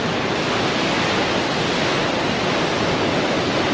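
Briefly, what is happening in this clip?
Sea waves breaking on rocks and washing across a rock pool.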